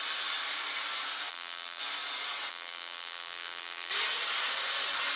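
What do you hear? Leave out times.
Angle grinder running and grinding steel, grinding down the tip of a broken drill bit left stuck in the workpiece.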